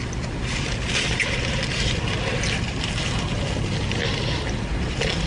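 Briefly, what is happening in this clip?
Close-up eating sounds of someone biting and chewing a sub sandwich, with scattered light mouth clicks and rustles of the paper wrapper, over a steady low rumble of a car cabin.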